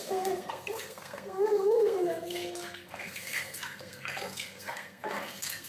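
Shallow water splashing and sloshing in a plastic baby bath as a baby slaps at it and swishes floating plastic ring toys through it. A short high-pitched voice sounds about one and a half seconds in and is the loudest moment.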